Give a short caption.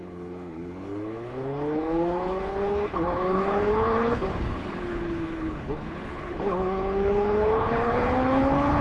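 Kawasaki Ninja H2's supercharged inline-four engine, heard from the rider's seat.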